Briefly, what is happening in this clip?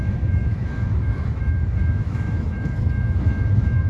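Double-stack intermodal freight cars rolling slowly over the rails, a steady low rumble. A level-crossing warning bell rings throughout with a steady pulsing high tone.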